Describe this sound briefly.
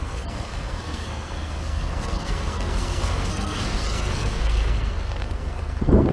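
A motor vehicle passing on a wet street.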